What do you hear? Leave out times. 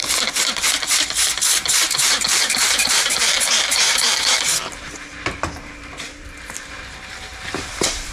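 Hands rubbing, wiping and handling paint protection film on a car door sill, with scattered clicks and knocks.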